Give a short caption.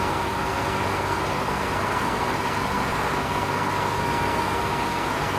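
Steady drone of a river launch's diesel engine, with hot oil sizzling as fish fries in a wok.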